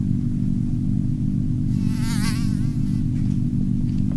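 A steady, low buzzing hum that does not change, with a brief warbling high-pitched squeal about two seconds in.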